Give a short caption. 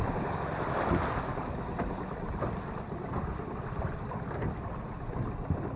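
Wind buffeting the microphone over water washing against a small motorboat's hull.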